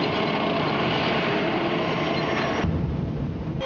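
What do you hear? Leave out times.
M1 Abrams tank on the move: heavy, steady track and engine noise.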